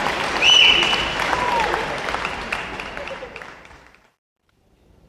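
Audience applauding in a large hall, with a loud whistle from the crowd about a second in; the clapping dies away and fades to silence around four seconds in.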